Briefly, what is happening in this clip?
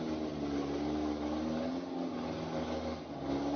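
Laden dump truck's diesel engine labouring through deep mud, running steadily for most of the time.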